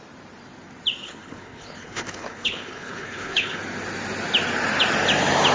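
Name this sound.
bird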